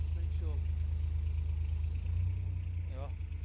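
An engine idling steadily with a low hum, its tone shifting slightly about two seconds in.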